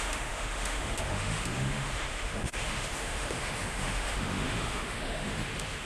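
Steady rushing noise of rain and floodwater sloshing around people wading through a flooded street, with faint voices. A single sharp knock comes about halfway through.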